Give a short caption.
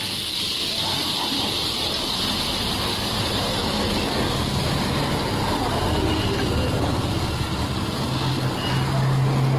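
Coconut batter sizzling with a steady hiss in a hot cast-iron kanom krok pan.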